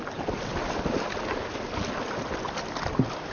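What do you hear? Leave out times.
Steady rush of flowing river current close to the microphone, with a few brief louder surges.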